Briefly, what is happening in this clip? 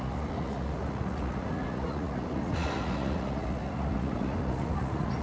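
Steady low outdoor rumble of open-air ambience.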